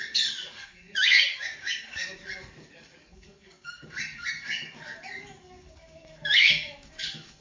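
Pet parrots chirping: a run of short high chirps, with louder calls about half a second in and again near the end.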